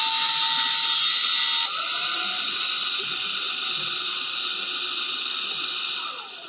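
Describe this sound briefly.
Power drill running with a hacksaw blade pressed against a metal pin spinning in its chuck, the blade scraping into the metal with a high hiss over the motor's whine.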